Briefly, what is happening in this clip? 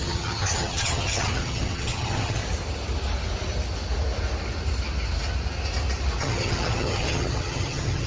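Freight train's boxcars rolling past: a steady low rumble of wheels on rail with scattered clicks and rattles from the cars.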